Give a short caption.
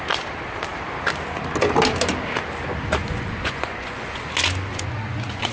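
Steel driver's door of a 1972 Chevrolet Nova being unlatched and swung open: sharp metallic clicks and clunks from the handle and latch.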